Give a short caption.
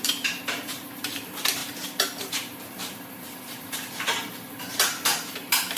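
Manual ratcheting tube bender bending a 1¾-inch tube.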